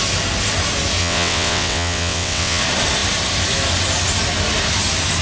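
Cutting torch burning into the steel wall of a safe: a steady, loud hissing rush of the flame and gas jet, with a constant low hum underneath.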